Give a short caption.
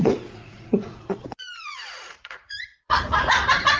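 People laughing, with a few sharp knocks and clatters between.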